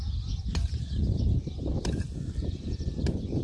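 A short-handled hand pick striking stony soil, three sharp blows about a second and a quarter apart, over a steady low rumble.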